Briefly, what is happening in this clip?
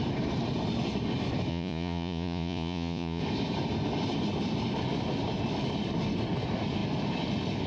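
Passenger coaches of an Indian Railways Humsafar Express rolling past at speed over a concrete rail bridge: a loud, steady rumble of wheels on the rails with some clickety-clack.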